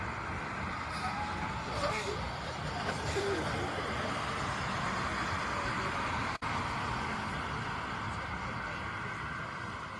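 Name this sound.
outdoor ambience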